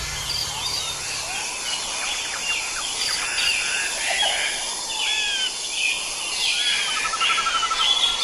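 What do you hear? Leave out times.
Forest ambience full of wild birds singing and calling: many overlapping chirps, whistles and short trills.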